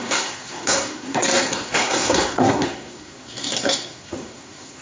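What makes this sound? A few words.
mallet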